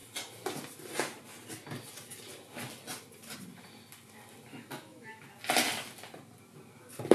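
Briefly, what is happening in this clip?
Black plastic plant pots and a plastic seed tray being handled on a table: scattered light knocks and scrapes of plastic, with soft rustling of potting compost.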